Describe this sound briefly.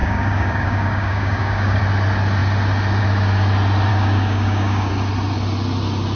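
Loram maintenance-of-way work train passing close by.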